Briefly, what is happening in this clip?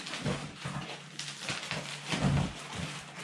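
Cardboard box, foam packing inserts and plastic wrap being handled while a desktop computer is unboxed.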